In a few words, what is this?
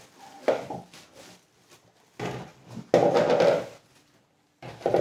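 plastic bag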